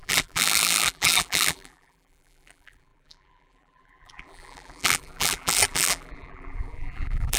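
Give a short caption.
Cordless DeWalt impact driver driving the fixing screws of a key safe into wall plugs in a masonry pillar, in short bursts of hammering.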